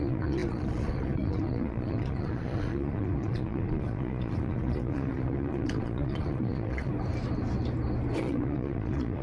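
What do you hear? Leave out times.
Wet squishing as fingers mash and mix rice with curry gravy on a plate, with small clicks and chewing, over a steady low hum.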